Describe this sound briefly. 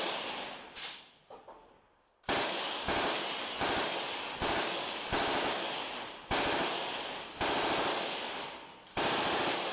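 Machine gun, taken by the shooter for a Russian PKM, firing a long string of short fully automatic bursts in quick succession, each ringing off under the range roof.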